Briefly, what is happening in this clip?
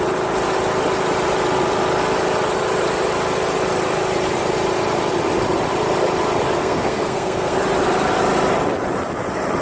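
John Deere L100 riding lawn tractor's Briggs & Stratton Intek 17 hp engine running steadily as the tractor is driven on pavement.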